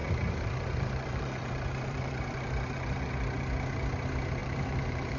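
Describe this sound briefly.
Mercedes-Benz GLK350's 3.5-litre V6 idling with the hood open.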